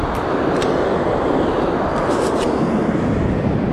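Steady rush of surf on the shore, with wind on the microphone and a few faint clicks.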